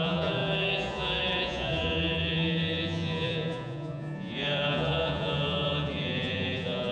u Stacha Church, Przemyśl, Poland - (76) Christmas mass
Recording of Christmas mass service on the second day of Christmas.
recording made on my request but not by myself.
Recorded with Soundman OKM on Sony PCM D100